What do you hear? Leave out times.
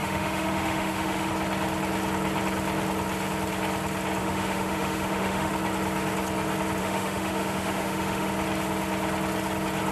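Plastic shredder driven by an 8 hp diesel engine, running at a constant speed with a steady hum that does not change.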